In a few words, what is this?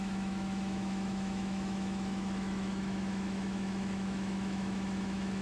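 engine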